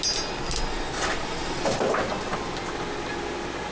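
A 3/8-inch hard fuel line and a flaring tool being handled and set up in a bench vise: a scatter of light metallic clicks and knocks, the loudest about two seconds in.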